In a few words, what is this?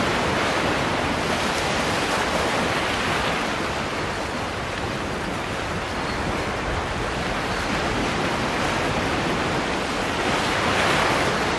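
ocean waves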